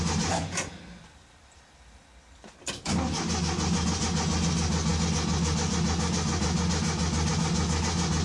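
A 1967 VW bus's air-cooled flat-four being cranked by the starter on a cold start after a year of sitting, without catching. It cranks briefly, stops for about two seconds, then after a click cranks again steadily for the rest of the time.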